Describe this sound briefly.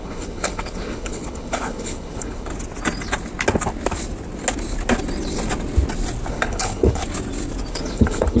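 Hands fitting rubber grommets onto a Yamaha FZ16's plastic tail cowl: faint, irregular small clicks and taps of plastic and rubber being handled and pressed into place.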